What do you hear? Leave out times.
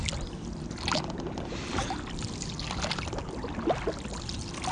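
Oars of an inflatable rowing boat dipping and pulling through calm water.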